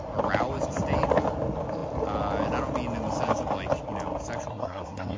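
Skateboard wheels rolling over street pavement: a steady rumble with frequent small clicks over cracks and joints.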